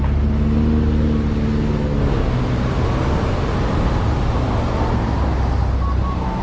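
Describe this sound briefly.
Car driving in city traffic: steady road and wind rumble.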